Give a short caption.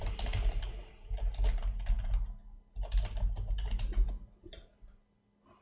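Typing on a computer keyboard.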